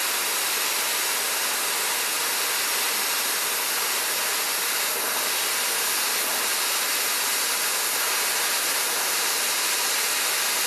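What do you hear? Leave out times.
Plasma cutter at 40 amps hissing steadily as its arc cuts through three stacked 1/8-inch steel plates at once.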